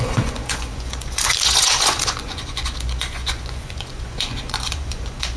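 Foil wrapper of a Magic: The Gathering booster pack crinkling as it is picked up and handled, a short cluster of crinkles about one and a half seconds in, then light ticks and rustles.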